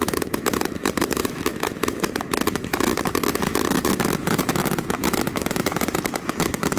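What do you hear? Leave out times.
Consumer firework cakes fired together in a finale: a dense, unbroken barrage of rapid bangs and crackle over a continuous low rumble.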